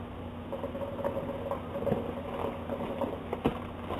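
Water in the base of a Khalil Mamoon hookah bubbling in a steady crackly patter as smoke is drawn through the hose, with two short clicks near the end.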